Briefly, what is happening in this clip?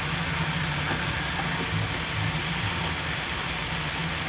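Masala-coated chicken pieces sizzling steadily in hot oil on a tawa, with a steady low hum underneath.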